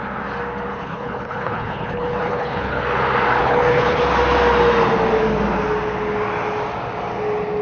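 A vehicle passing by: a rush of noise that swells to its loudest about four to five seconds in and then fades, over a steady hum that drops slightly in pitch as it goes past.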